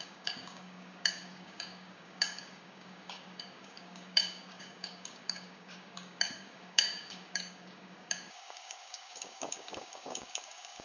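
Metal spoons clinking and scraping against a ceramic bowl while stirring a minced mixture: irregular sharp clinks about once a second over a steady low background hum.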